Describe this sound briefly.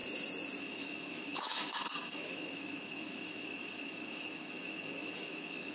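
Light glass clinks.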